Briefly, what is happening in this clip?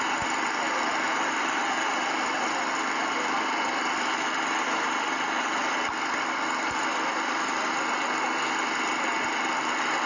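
An engine idling steadily, one constant drone with no change in pitch or level.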